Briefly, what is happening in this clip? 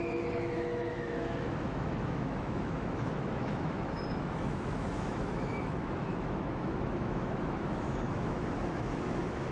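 Metro-North M8 electric railcar trains running through the station, a steady loud rumble of wheels on rail throughout.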